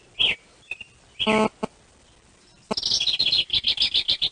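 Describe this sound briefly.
Small bird calling: a few short, high chirps.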